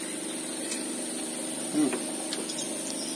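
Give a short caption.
An engine running steadily, a low even hum.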